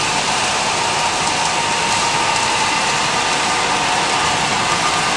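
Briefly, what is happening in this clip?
Model Union Pacific diesel train approaching along the layout track.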